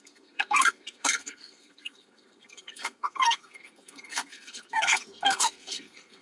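People eating noodles: brief slurps and mouth noises at uneven intervals, several short ones over a few seconds, over a faint steady hum.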